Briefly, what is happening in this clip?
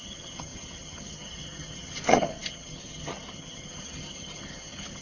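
A steady high chirring chorus of night insects, with a few faint knocks of handling.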